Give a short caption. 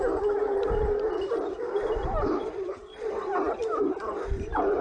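A pack of Gascon Saintongeois hounds baying on a wild boar, several long howling voices overlapping without a break. A few dull low thumps come through under the baying.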